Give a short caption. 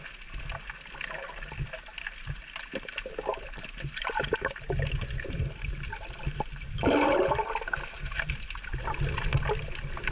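Water heard underwater.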